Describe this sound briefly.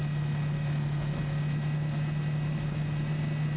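Motorcycle engine running steadily at cruising speed under wind and road noise.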